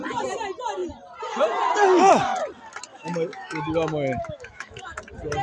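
Several people at the touchline talking and calling out over one another, with one loud, rising-and-falling shout about two seconds in.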